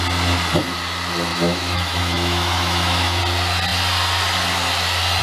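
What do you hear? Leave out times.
Harbor Freight dual-action polisher running at speed 5, its motor giving a steady low hum as the foam pad works the paint.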